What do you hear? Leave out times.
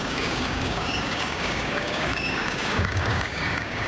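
Table tennis balls clicking irregularly and overlapping as they are hit and bounce on tables, bats and floor at many tables at once in a large hall, over a background murmur of voices.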